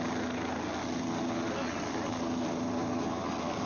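Police helicopter running steadily on the ground, its turbine engine and main rotor turning.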